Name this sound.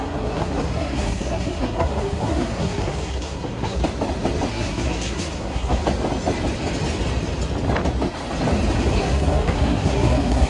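freight train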